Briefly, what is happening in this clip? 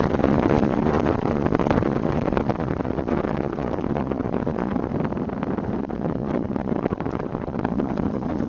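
A Honda Shadow Spirit 1100's V-twin engine running while the motorcycle is ridden, mixed with wind rushing over the microphone.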